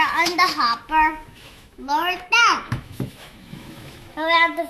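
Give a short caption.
A young child's high-pitched voice chattering in short bursts with pauses, the words unclear, with a couple of light knocks early on as he handles plastic toys.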